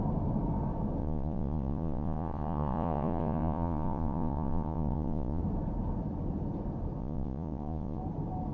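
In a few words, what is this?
vehicle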